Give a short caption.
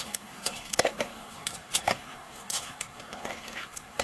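Boiled mushrooms tipped from a plastic bowl into a pot of hot marinade.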